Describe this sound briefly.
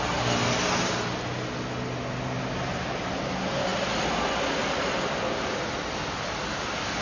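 Boeing 737-900ER's CFM56-7B turbofan engines running as the airliner rolls along the runway.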